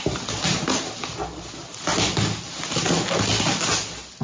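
Metallic foil gift-wrapping paper crinkling and tearing as a present is ripped open by hand, in irregular rustles and crackles.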